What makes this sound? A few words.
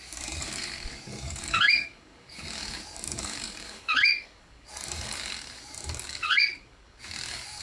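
toy robot motor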